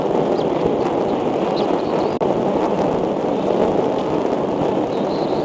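Steady outdoor rushing noise, with a few faint high bird chirps over it.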